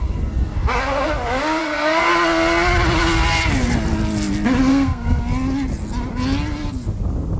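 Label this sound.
race car engine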